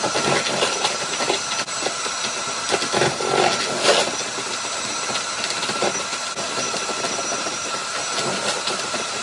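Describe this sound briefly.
Electric mixer running steadily, its beaters whipping an egg white into white, fluffy foam, with short knocks of the beaters against the bowl now and then.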